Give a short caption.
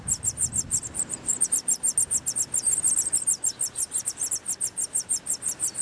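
Nestling songbirds begging.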